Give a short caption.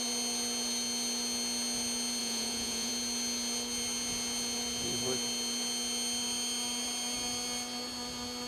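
Small electric motor running with a steady hum.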